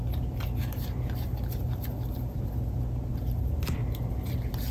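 2021 Panini Contenders football cards being flipped and slid against each other in the hands, making faint soft ticks and rustles, with one sharper click nearly four seconds in. A steady low room hum lies underneath.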